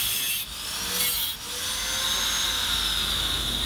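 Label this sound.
angle grinder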